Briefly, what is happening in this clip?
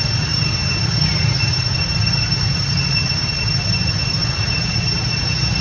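Steady low outdoor rumble with a thin, steady high-pitched whine above it, unchanging throughout.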